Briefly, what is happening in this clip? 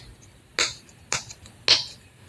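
Silicone push-pop (pop-it) fidget shaped like a carton of fries, its bubbles pressed one after another.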